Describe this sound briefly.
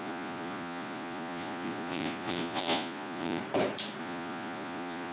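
A Tojiro-Pro kitchen knife chopping down onto a plastic cutting board, cutting the fin spines off a crocodile fish fillet. There are seven sharp knocks: two quick runs of three.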